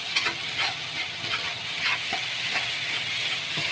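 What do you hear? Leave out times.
Metal spatula stirring and scraping grated coconut residue around a dry aluminium wok, with irregular scrapes against the metal over a steady sizzle as the coconut toasts.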